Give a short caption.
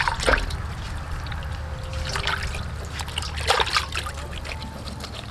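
Water sloshing and splashing in a stainless steel bowl as hands wash a whole raw fish in it, with a few louder splashes.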